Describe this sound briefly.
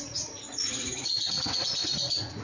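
Many caged lovebirds chattering at once.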